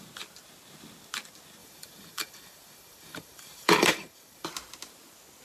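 A few faint clicks and taps of hands working a hot glue gun and a wooden piece, then a sharp double knock about three and a half seconds in, most likely the plastic glue gun being set down on the plywood work table, followed by a few small taps.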